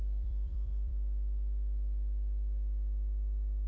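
Steady low electrical mains hum with a stack of even overtones, unchanging throughout.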